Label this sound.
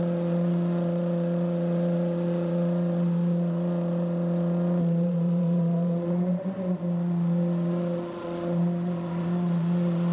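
car engine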